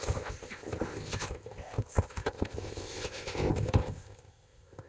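Cardboard shipping box being handled and opened: rustling, scraping and a run of knocks against the cardboard, dying down about four seconds in.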